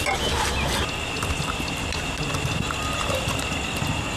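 A cleaver chopping on a wooden block: a sharp knock at the start and a second one shortly after. Then scattered light knife clicks over a steady high-pitched tone, with a dull thump near the end.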